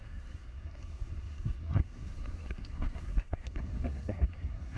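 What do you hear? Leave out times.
Wind buffeting the microphone of a camera riding on an inflatable banana boat towed at speed, a steady low rumble, with water splashing and irregular knocks and thuds as the tube bounces over the wake.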